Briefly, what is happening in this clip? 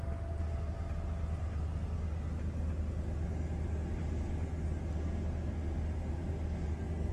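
Steady drone of a small high-wing aircraft's engine and propeller, heard from inside the cabin as the plane taxis.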